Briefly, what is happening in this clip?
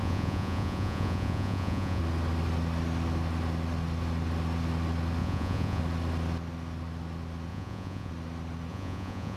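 Jodel DR1050's flat-four engine opened up to full take-off power, heard from inside the cockpit.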